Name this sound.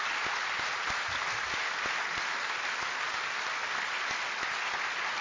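applause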